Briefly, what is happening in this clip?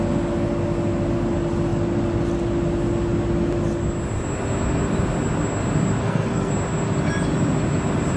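Steady vehicle running noise with a droning whine made of two held pitches.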